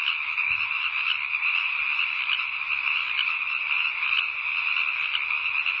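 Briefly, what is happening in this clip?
A dense, steady chorus of frogs calling together, a continuous night-time ambience with a fast, even pulse.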